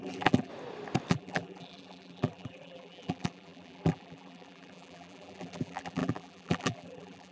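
Computer mouse clicking: about fifteen sharp clicks at irregular times, several coming in quick pairs or short runs, over faint steady hiss.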